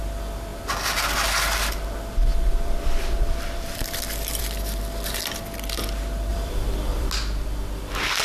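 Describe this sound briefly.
Dry red lentils rattling and pattering as they are poured onto a hard surface and into a stainless steel pot.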